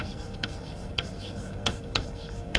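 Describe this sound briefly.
Chalk on a chalkboard, writing words: a faint, irregular string of short taps and scrapes.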